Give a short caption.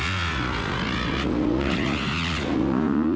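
Motocross bike engine heard from the rider's helmet, its pitch rising and falling again and again as the throttle is opened and closed and the gears are shifted.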